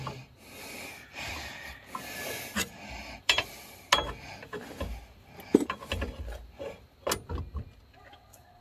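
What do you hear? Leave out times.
Hand socket ratchet clicking as it drives a bolt into a steel leaf spring hanger bracket.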